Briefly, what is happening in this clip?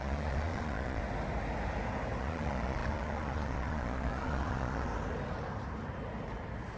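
Steady road traffic noise: a continuous rumble and hiss of passing cars, without a break.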